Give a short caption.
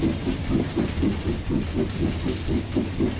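1943 Davenport-built steam locomotive running along under steam.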